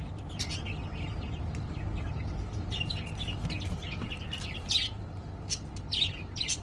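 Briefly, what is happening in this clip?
Birds chirping in the background over a steady low hum, with plastic snack wrappers crinkling as chocolate bars are handled.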